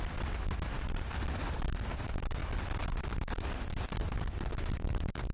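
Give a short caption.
Strong wind buffeting the microphone with a loud, continuous low rumble, mixed with waves breaking and washing over the rocks.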